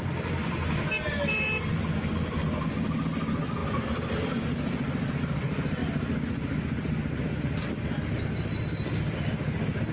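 City bus engine running with road noise, heard from inside the cabin as a loud, steady low drone. A brief high squeal comes about half a second in.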